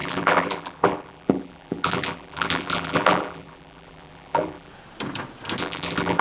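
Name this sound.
ball machine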